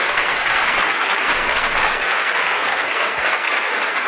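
Audience applauding, many hands clapping steadily and beginning to die away near the end.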